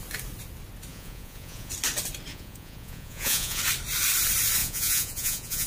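A paper seed packet rustling and crinkling as it is handled and opened, starting about three seconds in, after a single sharp click about one and a half seconds in; before that it is near silent.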